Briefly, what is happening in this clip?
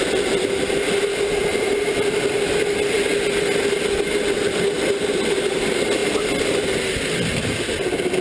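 Electric go-kart motor whining steadily at speed, heard from the driver's seat.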